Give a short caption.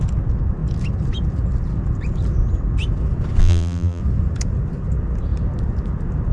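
Small songbirds chirping: many short, high chirps in scattered runs over a low steady rumble.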